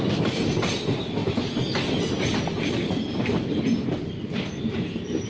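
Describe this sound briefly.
Passenger train running, heard from aboard: a steady rumble with wheels clicking over rail joints.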